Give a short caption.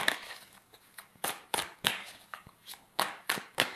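A deck of oracle cards being shuffled by hand.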